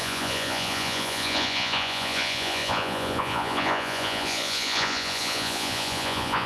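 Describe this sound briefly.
Woodworking factory din: woodworking machines and dust extraction running with a steady hiss, overlaid with frequent knocks and clatter of wooden blanks being handled.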